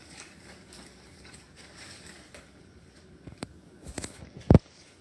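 Cookware being handled: after a quiet stretch, a few light clicks and knocks, then one sharp clack a little before the end.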